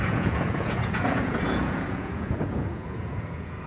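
Vehicle noise: a steady, even rush that slowly fades toward the end, with a few faint clicks.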